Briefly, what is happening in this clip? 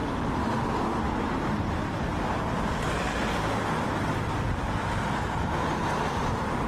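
Jet engines of a four-engined Airbus A340-313 (CFM56 turbofans) at take-off/climb power as the airliner climbs away.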